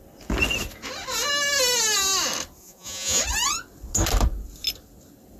Opening and closing door